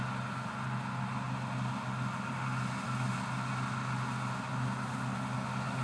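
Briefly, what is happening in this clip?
New Holland CSX7070 combine harvester running steadily while cutting wheat: an even engine and machinery drone with a hiss over it, growing gradually louder as it comes closer.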